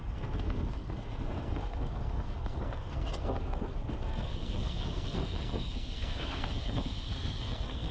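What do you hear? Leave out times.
Wind buffeting the microphone of a seat-mounted camera on a racing cyclocross bike, with the bike rumbling and rattling over rough ground.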